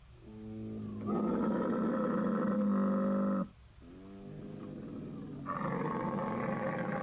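Camel calling twice with long, strange, rough bellows. Each call starts low and pitched, then swells into a loud raspy grumble. The first cuts off suddenly just before the second begins.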